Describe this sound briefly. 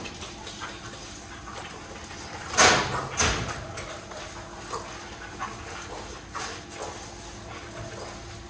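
A doodle dog moving about on a hard floor while being played with.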